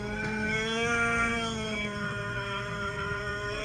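A man bawling in one long, drawn-out wail that rises a little in pitch, then sinks slowly and breaks off at the very end.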